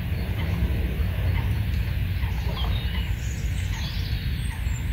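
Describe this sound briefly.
Small birds chirping and singing, many short scattered calls, over a steady low rumble.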